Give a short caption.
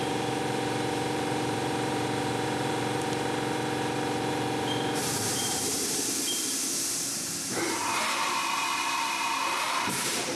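Haas VF-4 CNC vertical machining center running a program.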